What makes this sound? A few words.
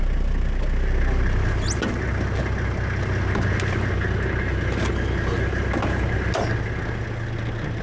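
vehicle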